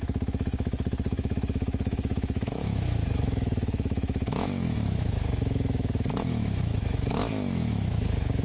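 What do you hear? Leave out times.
Suzuki DR-Z400E single-cylinder four-stroke engine breathing through an aftermarket Rino Racing full exhaust. It idles steadily, is revved in about ten quick throttle blips that each rise sharply and fall back.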